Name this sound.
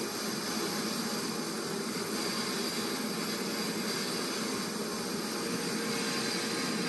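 sandblaster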